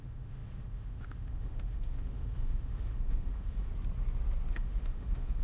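A vehicle driving slowly on a gravel road: a steady low engine and tyre rumble, with a few faint ticks from the gravel.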